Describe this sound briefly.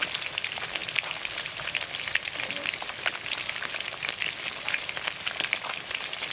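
Small battered cá linh fish deep-frying in hot oil: a steady, dense crackling sizzle with many sharp pops of spattering oil.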